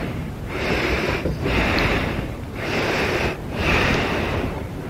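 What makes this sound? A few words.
breathing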